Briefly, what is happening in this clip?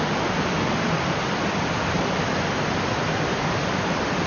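Rocky mountain stream rushing over boulders.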